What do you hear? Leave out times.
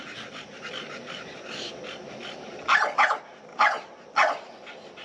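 Dog barking in short sharp barks.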